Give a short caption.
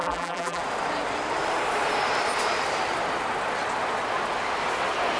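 Steady city-street traffic noise at a busy intersection: a continuous wash of passing cars and buses.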